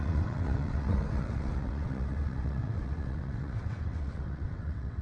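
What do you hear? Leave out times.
Freight train's autorack cars rolling past on steel wheels and rails, the last car going away so that the rumble slowly fades.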